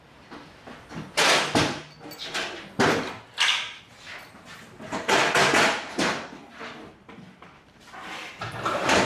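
Several sharp knocks and bangs of work on a building site, about two a second at times, with indistinct voices between them.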